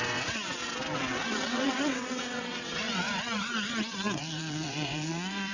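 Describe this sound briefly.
Small two-stroke gasoline engine of a radio-controlled racing boat buzzing.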